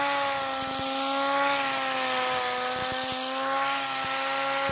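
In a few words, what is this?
angle grinder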